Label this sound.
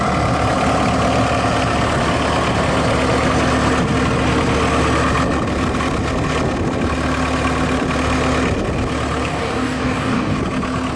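track loader engine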